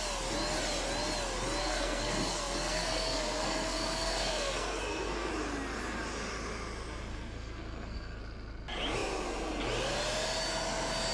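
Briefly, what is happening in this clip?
Small hand-held electric paint sprayer (Penkiya-kun) running with a steady high whine while spraying paint, its pitch dipping briefly over and over in quick runs.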